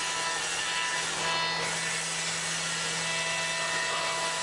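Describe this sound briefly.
Spindle of a 5-axis CNC router running with its bit cutting into wood: a steady cutting noise with a high whine.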